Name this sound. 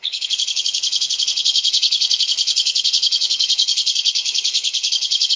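bird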